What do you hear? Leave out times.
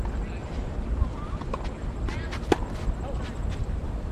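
Outdoor ambience of a tennis court.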